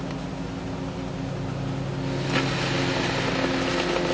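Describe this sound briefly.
Automatic car wash heard from inside the car: water jets and foam spraying against the windshield and body as a hiss over a low machinery hum.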